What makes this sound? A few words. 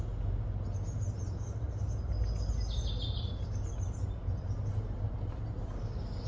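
bird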